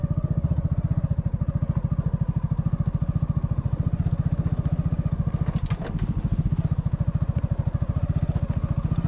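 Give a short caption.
Motorcycle engine running steadily at an even, low speed.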